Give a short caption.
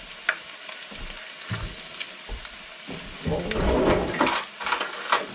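Battered smelt frying in hot oil in a skillet.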